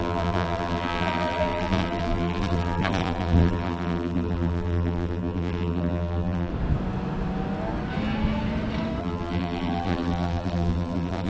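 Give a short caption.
Raymond 20-R30TT 24-volt electric stand-up reach truck driving about: its electric drive whines up and down in pitch as it speeds up and slows, over a steady low hum that shifts pitch a few times.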